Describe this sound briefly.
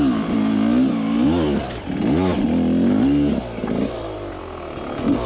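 Dirt bike engine revving, its pitch climbing and dropping over and over as the throttle is worked on and off.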